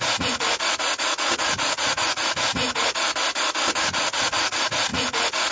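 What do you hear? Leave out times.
Spirit box sweeping through radio stations.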